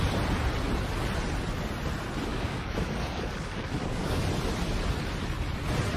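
Heavy rain falling steadily with wind, a dense hiss over a deep rumble.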